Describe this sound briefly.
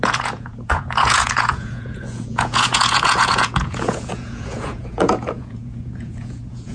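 Plastic wobble treat-dispenser toy being tipped and rocked by hand.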